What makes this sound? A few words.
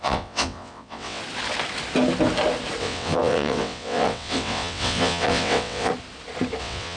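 wood strikes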